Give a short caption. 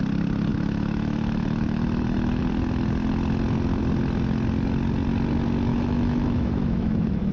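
Briggs & Stratton LO206 single-cylinder four-stroke kart engine running hard, heard close up onboard the kart.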